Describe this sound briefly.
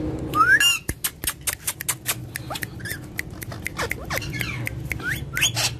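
Several Alexandrine parakeets calling together.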